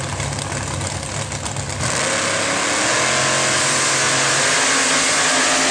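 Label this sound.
drag car engine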